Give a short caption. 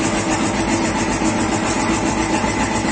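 A motor running steadily with a constant hum and hiss.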